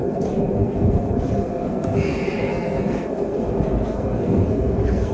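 Steady low hum in a workshop, with a few light clicks and a brief scrape as a motorcycle exhaust muffler is handled and lined up on its hanger bracket.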